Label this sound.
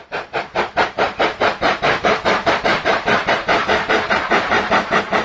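steam locomotive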